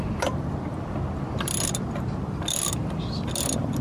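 Ratchet wrench with a spark-plug socket clicking in short bursts, three times in the second half, as spark plugs are backed out of an air-cooled aircraft engine's cylinders.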